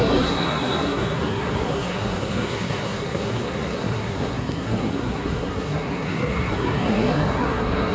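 Taiwan Railway EMU500 electric commuter train pulling into a station: a steady rumble of wheels on rail, with faint thin high squeals now and then.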